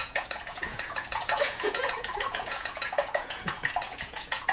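Rapid, fairly even clicking and light clatter of kitchen utensils, with faint murmured voices in the background.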